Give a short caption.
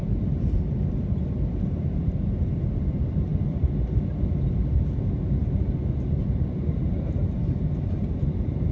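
Boeing 757-200 taxiing at idle thrust, heard inside the cabin as a steady low rumble with a faint high engine whine over it.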